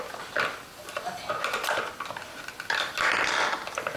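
Plastic cups of a dog's treat puzzle toy clicking and clattering against the plastic board as a dog noses and lifts them, with a louder clatter about three seconds in.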